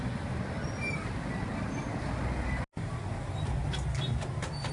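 Steady street traffic and market background noise, a continuous rumble. It cuts out for an instant about three seconds in, after which a scatter of short, sharp high clicks and clinks comes through.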